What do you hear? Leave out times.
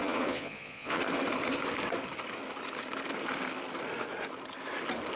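Mountain bike rolling fast down a dirt and rock singletrack: steady tyre-on-dirt rolling noise and the bike rattling, with sharp knocks as the wheels hit rocks and bumps.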